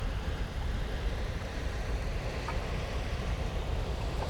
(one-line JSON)
{"title": "Rhein river banks, Riehl, Köln, Deutschland - ships passing-by", "date": "2019-07-18 21:05:00", "description": "sitting at the river Rhein, Köln Riehl, spotting at ships\n(Sony PCM D50, Primo EM172)", "latitude": "50.96", "longitude": "6.99", "altitude": "37", "timezone": "Europe/Berlin"}